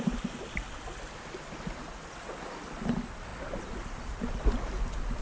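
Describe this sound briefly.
Small stream running steadily over a shallow bed.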